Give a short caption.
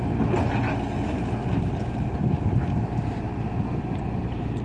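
Tata Hitachi 120 excavator's diesel engine running steadily with a steady whine while the machine digs and swings a loaded bucket.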